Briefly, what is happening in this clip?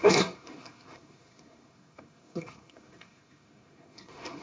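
Cordless drill running in several short bursts while the wooden motor mount is made.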